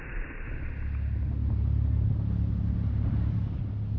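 A boat under way: a steady low engine rumble with the rushing hiss of its wake and wind, coming in with a cut about a second in after a short stretch of wind and water hiss.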